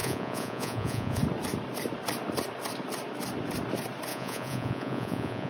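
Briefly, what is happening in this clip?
Rustling and light scraping as a spoon scoops powdered chicken masala out of its spice packet, with many quick, light ticks throughout.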